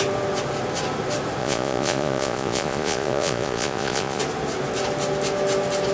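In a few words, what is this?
pencil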